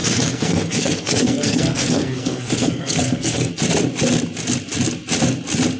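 Boiled amla (Indian gooseberries) tumbling and knocking about inside a plastic jar as it is shaken and rolled to coat them in salt, chilli and spices: a busy, uneven rattle starting just after the beginning.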